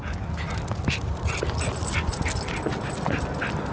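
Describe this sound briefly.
Schipperke whimpering and whining in short, scattered cries: a dog upset at being left behind.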